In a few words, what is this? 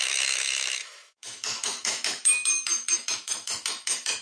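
angle grinder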